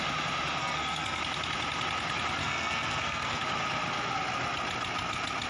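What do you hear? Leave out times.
Tractor engine running steadily with a fast, even chug and a thin steady whine on top.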